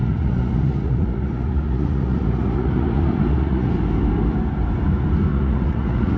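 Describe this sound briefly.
Steady, loud rush of wind and low rumble on a moving freight train.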